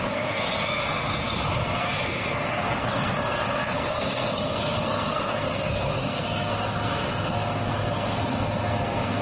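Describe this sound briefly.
Claas Jaguar 970 self-propelled forage harvester running under load, chopping whole-crop triticale and blowing it through its spout into a trailer, with the tractors hauling the trailers running alongside.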